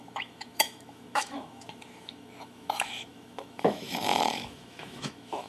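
Infant drinking water from a glass: small gulps, slurps and clicks, then a short breathy exhale about three and a half seconds in as the glass comes away.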